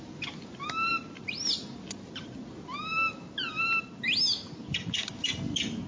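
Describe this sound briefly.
Infant macaque crying.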